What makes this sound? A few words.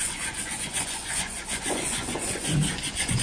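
marker on paper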